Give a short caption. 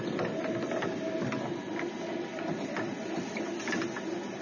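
Electric twin-shaft shredder running, its gear-driven toothed cutter discs chewing neem leaves and twigs: a steady motor and gear hum with frequent irregular snaps and clicks.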